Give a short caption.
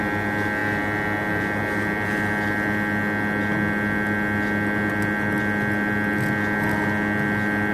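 Steady electric hum with many overtones from a hot air rework station blowing on a phone board, softening the underfill paste around the eMMC chip so it can be scraped off.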